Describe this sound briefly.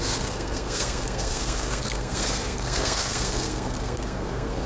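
Close-up eating sounds.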